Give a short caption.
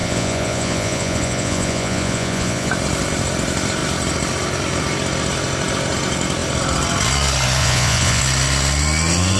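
Stihl TS 420 two-stroke cut-off saw running under load, its abrasive blade grinding through concrete pavers in a long continuous cut.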